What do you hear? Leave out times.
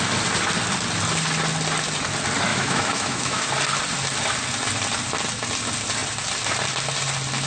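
Steady sizzling hiss from a foil-wrapped tilapia grilling over a gas burner flame, with a few faint clicks and foil rustles from the foil parcel being opened with a spoon.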